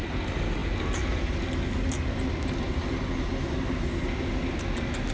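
Domestic cat purring steadily close to the microphone while being stroked, the purr of a contented cat. A few faint rustles of fur and hand against the microphone.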